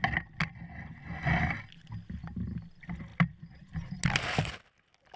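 Landing net scooped through shallow water at the shore while netting a pike: splashing and sloshing water with knocks and rattles of the net frame and handle, over a low rumble. A louder burst comes about four seconds in, then the sound drops off sharply.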